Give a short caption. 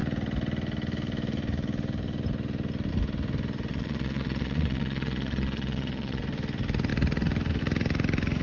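Kubota two-wheel walking tractor's single-cylinder diesel engine running steadily as it tows and powers a boom crop sprayer.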